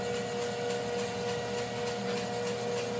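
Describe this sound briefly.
A machine running steadily with a constant hum-like whine at one pitch.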